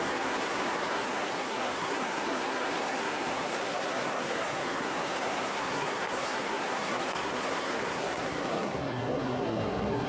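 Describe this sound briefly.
Fast mountain river rushing steadily over rocks and riffles.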